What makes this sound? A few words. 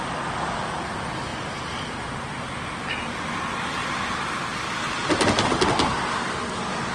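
ambient noise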